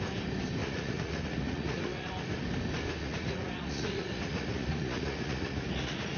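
Freight train of covered hopper cars rolling past close by: a steady, loud rumble of steel wheels on rail, with many quick wheel clicks over the rail joints.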